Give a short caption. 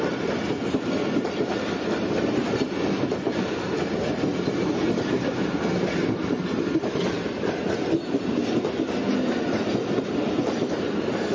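Pakistan Railways express passenger coaches running past at speed: a steady, loud rumble of wheels on the rails.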